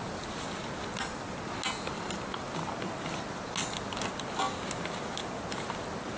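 A few short, sharp clicks against a faint outdoor background: three louder ones within about three seconds, then a couple of fainter ticks.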